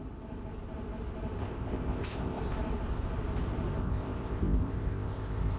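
Steady low rumbling noise that slowly grows louder, with a faint steady hum above it.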